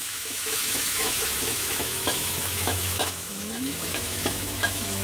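Halved meatballs and garlic sizzling in hot oil in a wok, with a spatula scraping and clicking against the pan as they are stirred.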